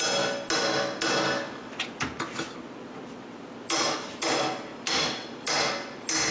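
Repeated hard blows with a metallic ring, busting down the top of an old wooden whiskey barrel: three strikes about half a second apart, a pause with a few light taps, then six more in a steady run of about two a second.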